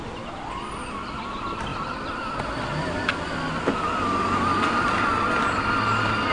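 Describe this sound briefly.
A child's battery-powered ride-on toy car with its electric motor whining as it drives.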